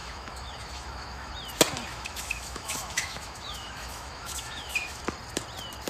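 Tennis ball struck by rackets during a doubles point: a sharp hard serve hit about one and a half seconds in, then several lighter racket hits and ball bounces at uneven intervals. A few short high squeaks come in between.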